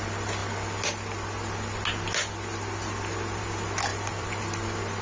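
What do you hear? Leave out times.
A small cardboard box being handled and opened by hand: several short, sharp clicks and taps of the card.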